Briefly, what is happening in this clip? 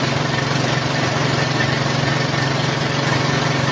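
A steady motor hum from metalworking in a steel shop.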